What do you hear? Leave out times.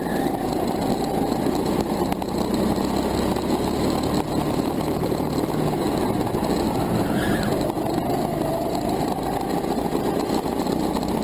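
Go-kart engine running hard through laps of an indoor track, its pitch rising on the straights and dropping into the corners, with rattle from the kart-mounted camera.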